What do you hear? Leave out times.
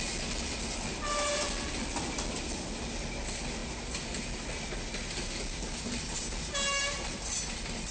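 Passenger coaches of a Bangladesh Railway express passing close at speed: a loud steady rumble with wheels clattering over rail joints.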